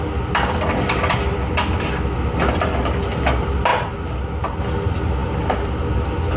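Handling noise from work inside a PC tower case: a handful of sharp clicks and knocks of plastic and sheet-metal parts as cables and an optical drive are moved. The loudest knock comes about three and a half seconds in, over a steady low hum.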